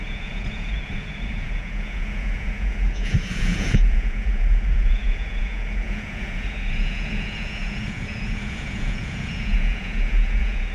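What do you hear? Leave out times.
Steady rush of wind over the microphone and wheels rolling on asphalt during a fast downhill run.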